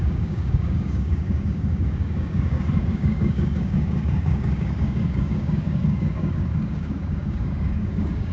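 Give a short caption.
Steady low rumble of a car driving, heard from inside its cabin, mixed with the rumble of an SCT freight train's wagons rolling alongside.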